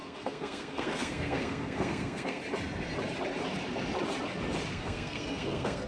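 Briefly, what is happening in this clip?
Karakoram Express passenger coach's wheels clattering over rail joints and points as the train pulls into a station, heard from the coach's open doorway.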